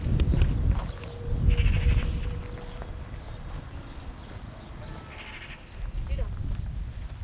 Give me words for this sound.
collab-20220426 RondaGuineueta Forest Birds Wind Humans
Urban Ambience Recording in collab with La Guineueta High School, Barcelona, April-May 2022. Using a Zoom H-1 Recorder.
Birds, Humans, Forest, Wind